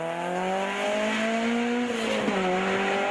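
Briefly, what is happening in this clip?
BMW E30 M3 rally car's four-cylinder engine revving hard through the gears, its pitch climbing and falling back at each shift.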